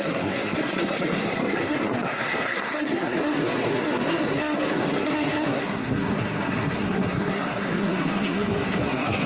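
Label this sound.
machine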